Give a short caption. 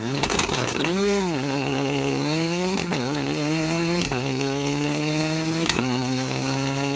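A car's engine and exhaust, heard low at the rear of the car, accelerating through several gears: the pitch climbs and drops back at each upshift.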